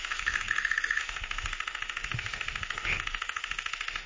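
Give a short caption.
Airsoft electric gun firing on full auto.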